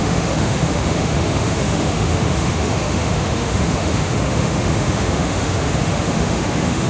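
Steady rush of a waterfall in flood: a heavy, fast flow of water pouring over a rock ledge into a foaming pool.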